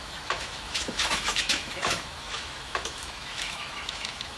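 Steel coil spring on a rod clamped in a vise, worked in and out by hand: a scatter of light metallic clicks and rattles, busiest between about half a second and two and a half seconds in.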